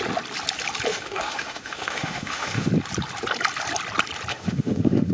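Shallow muddy water splashing and sloshing as hands dig and grope through the mud, in irregular wet splashes, heavier and deeper from about four and a half seconds in.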